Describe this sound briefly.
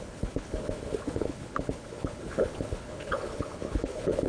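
Muffled, irregular knocks and clicks of underwater noise picked up through an action camera's waterproof housing.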